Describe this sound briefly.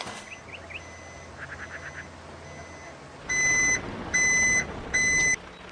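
Truck reversing beeper: three loud, high beeps.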